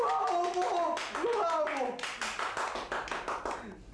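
Applause: many hands clapping quickly and steadily, dying away near the end. A high voice calls out over the clapping in the first half.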